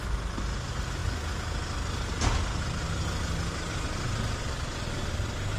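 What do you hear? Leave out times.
Steady rumble of road traffic, swelling as heavier vehicles pass.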